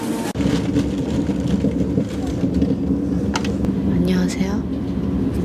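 Steady low rumble of a train heard from inside a passenger car, beginning abruptly about half a second in.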